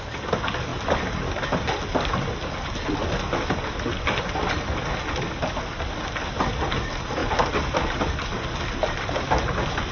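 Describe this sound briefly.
Heavy hail pelting a wooden deck and its railing: a dense, steady clatter of many hailstone hits mixed with rain, with sharper individual impacts all through.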